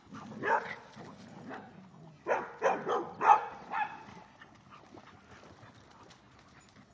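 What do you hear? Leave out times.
A dog barking.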